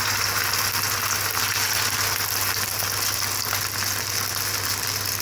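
Beaten egg with chopped onion poured into hot oil in a metal frying pan, sizzling steadily with many small crackles.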